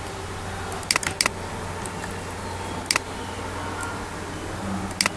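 Computer mouse button clicking four times at uneven intervals over a steady low hum. These are clicks placing pen-tool anchor points along an edge.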